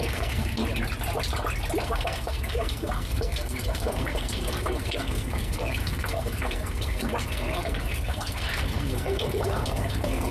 杉福漁港, Liuqiu Township - In the fishing port pier
In the fishing port pier, Traffic Sound, Birds singing
Zoom H2n MS+XY
Liuqiu Township, Pingtung County, Taiwan, 2 November